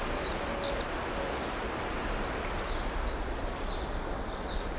Sound effects > Animals
250710 20h16 Esperaza - Focusing on birds MKE600
Subject : Recording birds from Av. René Cassin in Esperaza. Sennheiser MKE600 with stock windcover P48, no filter. Weather : Processing : Trimmed in Audacity.